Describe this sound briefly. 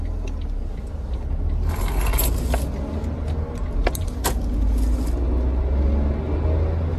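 Car under way, heard from inside the cabin.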